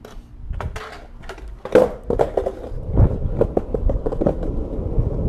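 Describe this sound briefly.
Skateboard: a few knocks as the board is handled.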